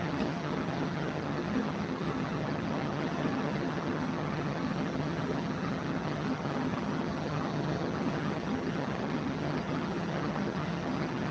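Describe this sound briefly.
Mountain stream water rushing steadily over rocks, a constant even noise close to the microphone.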